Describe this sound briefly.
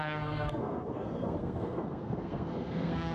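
Single-engine aerobatic propeller plane's engine drone, its pitch falling slowly.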